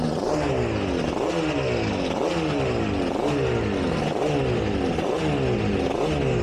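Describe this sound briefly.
Two-stroke racing motorcycle engine being blipped over and over in quick succession, its pitch sweeping up and dropping back each time, as in a warm-up.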